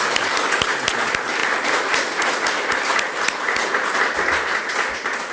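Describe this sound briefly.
Audience applauding.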